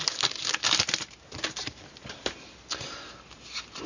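Foil Pokémon booster pack wrapper crinkling and tearing as it is opened, densest in the first second, then fainter rustling with a few clicks.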